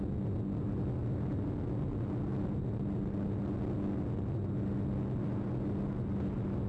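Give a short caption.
A loud, steady hum at an unchanging pitch over a constant hiss.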